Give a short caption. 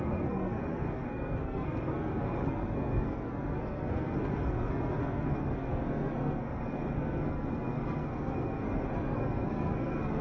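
Mitsubishi Fuso PDG-AA273KAN (Aero Star) city bus running between stops, heard inside the cabin: a steady diesel engine drone over road noise.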